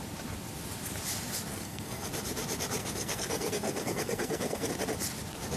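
Colored pencil scribbling on a colouring-book page in quick back-and-forth strokes, several a second. The strokes start about two seconds in and keep up steadily.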